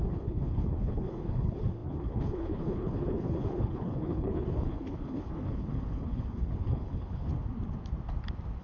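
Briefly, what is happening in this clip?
Wind rumbling on a handheld camera's microphone as a bicycle rides at speed, a steady low buffeting with a few faint clicks.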